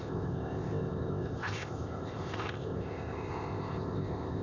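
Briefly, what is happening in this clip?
Steady low rumble inside a parked car.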